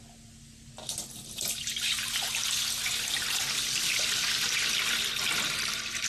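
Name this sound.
sponge squeezing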